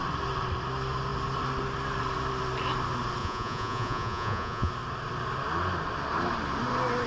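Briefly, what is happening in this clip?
Jet ski engine running hard, its pitch rising and falling with the throttle, over a steady rush of wind and water spray.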